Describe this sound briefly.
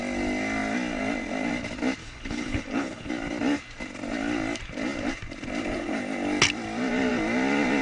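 KTM 250 EXC two-stroke enduro motorcycle engine being ridden off-road, revving up and down over and over as the throttle is opened and closed. Two sharp knocks cut through it.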